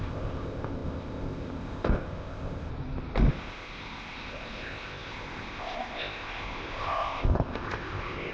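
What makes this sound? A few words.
hum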